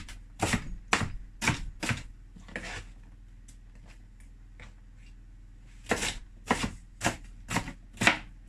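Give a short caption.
Kitchen knife chopping red bell pepper on a plastic chopping board.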